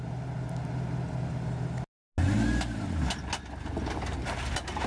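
Jeep Wrangler JK's engine idling, then revving up and back down as it climbs onto a rock ledge, with sharp crunches and clicks of stones under the tires. The sound cuts out briefly about two seconds in.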